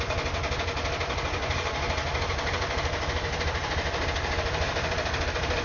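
Climax geared steam locomotive No. 1694 working steam as it draws closer, its exhaust a rapid, even chuffing, the quick beat typical of a geared locomotive whose cylinders drive the wheels through shafts and gears.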